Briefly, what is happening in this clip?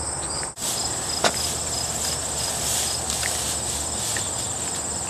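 Summer insect chorus.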